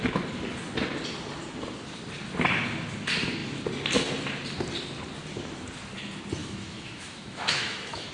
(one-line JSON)
{"title": "Ulflingen, Luxemburg - Walk out of the tunnel", "date": "2012-08-07 15:06:00", "description": "Der Klang von Schritten auf nassem und steinigem Untergrund beim Verlassen des Tunnels.\nThe sound of steps on wet and stony grounds while walking out of the tunnel.", "latitude": "50.16", "longitude": "6.04", "altitude": "541", "timezone": "Europe/Luxembourg"}